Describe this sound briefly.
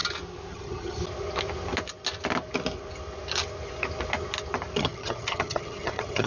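Small clicks and clinks of containers and utensils being handled on a cafe counter, over a steady machine hum.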